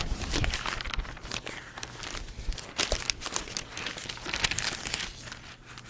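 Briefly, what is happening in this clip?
Thin Bible pages being leafed through by hand, a run of crisp rustling and crinkling flips.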